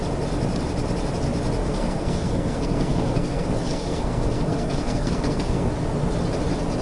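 Graphite drawing pencil scratching on paper in short repeated strokes as tabby markings are sketched, over a steady low background hum.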